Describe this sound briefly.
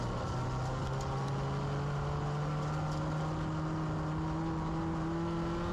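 Mini stock race car's four-cylinder engine, heard from inside the cockpit, running hard with its pitch slowly climbing down each straight.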